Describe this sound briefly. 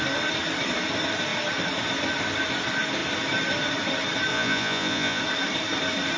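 Lathe turning a 1.4301 (AISI 304) stainless steel pipe, the cutting tool taking a steady cut: an even machining noise with a constant high-pitched whine.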